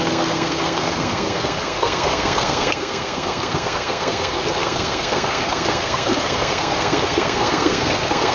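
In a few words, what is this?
stream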